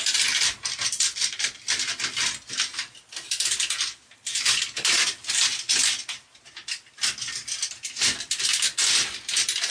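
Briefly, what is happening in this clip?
Hard plastic parts of a Transformers Studio Series Devastator figure and its DNA Design DK-20 upgrade-kit head clicking, scraping and rattling as they are handled and pressed together. The clicks come irregularly.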